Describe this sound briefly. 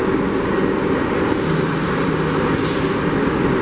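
R62A subway train standing at the platform with its doors open: a steady hum with several steady low tones from its idling equipment, under station noise.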